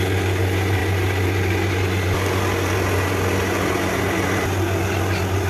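A steady low mechanical hum from a motor or engine running continuously, with a faint hiss above it.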